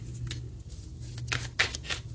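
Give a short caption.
Tarot cards being shuffled and laid down on a tabletop: a run of soft, quick card flicks and taps.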